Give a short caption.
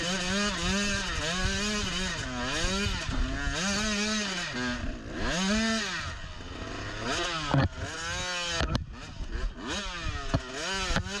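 85cc two-stroke dirt bike engine being ridden hard, revving up and down over and over.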